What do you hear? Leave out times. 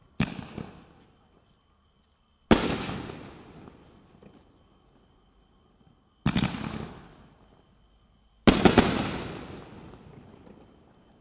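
Brothers 'Stoked' 500 g fireworks cake firing four shells in turn. Each is a short thump as the shell lifts from its tube.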